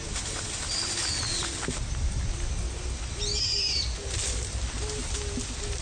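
Birds calling outdoors: a low call repeated over and over in short notes, with a few higher chirping calls, over a steady low rumble.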